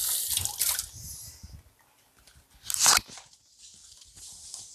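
Water running or splashing in two short spells, with a short loud clatter about three seconds in.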